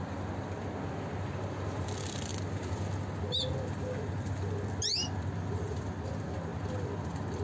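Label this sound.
zebra finch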